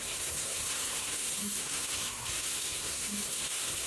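Hands tossing and squeezing chopped cabbage coated in chili paste in a metal basin: wet squelching and leafy rustling in irregular strokes. A faint low call repeats in the background about every second and a half.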